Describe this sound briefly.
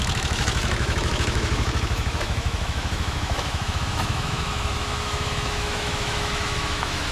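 Steady low rumble of a motor vehicle running.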